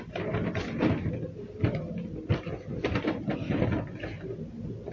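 Sheets of printed paper being shuffled and flipped: irregular rustling and crackling.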